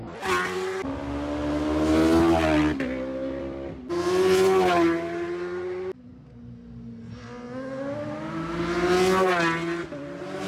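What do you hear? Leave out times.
Race superbike engines screaming past at full throttle, the note climbing and dropping at each gear change, after a low rumble of a bike approaching.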